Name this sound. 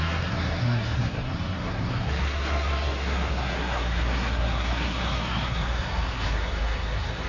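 SUV engine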